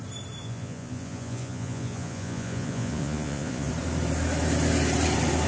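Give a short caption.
Road traffic: a vehicle passes by.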